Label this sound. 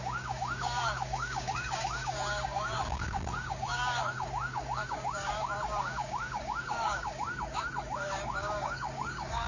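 siren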